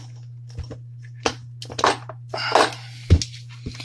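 Handling noise on a workbench: scattered clicks and knocks as a tool battery pack is moved into place, the loudest a heavier thump about three seconds in, over a steady low hum.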